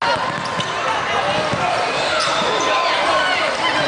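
Basketball game sound in a gym: a ball bouncing on the court among many overlapping, indistinct voices. The sound drops out completely for a moment at the very start.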